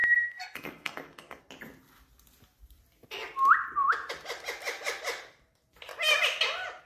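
Indian ringneck parrots whistling and chattering: a held whistle at the start, a run of clicks, two quick rising whistles about three and a half seconds in, then bursts of garbled, talk-like chatter.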